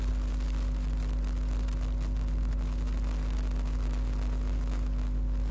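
Steady electrical mains hum, a low drone with a few higher overtones, over an even background hiss.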